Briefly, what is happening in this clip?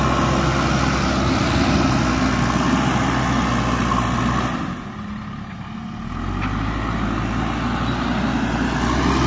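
JCB 3DX Super backhoe loader's diesel engine running under load as the front bucket pushes and levels soil.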